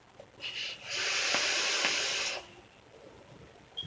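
A hit on a vape box mod with a rebuildable dripping atomizer: a short breath sound, then a quiet, steady hiss of air and vapour lasting about a second and a half that stops fairly abruptly.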